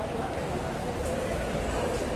Medellin Metro Outside Walla Quad
Walla from outside of a Medellin's metro station Quad. Recorded with Zoom H3-VR.
Ambience, Crowd, Metro-Outside, Subway, Waiting-Subway, Walla